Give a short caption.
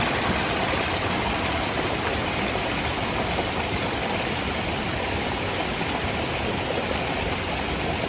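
Creek water rushing and splashing over rocks in small cascades.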